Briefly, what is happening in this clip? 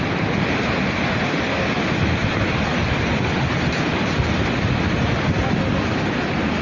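Landslide rockfall: rock and debris pouring down a steep slope in a loud, steady rushing rumble with no breaks.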